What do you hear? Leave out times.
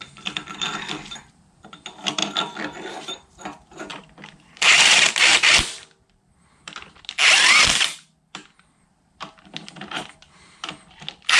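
Cordless power driver with a socket extension running down the nuts on the Bridgeport mill head's locking studs.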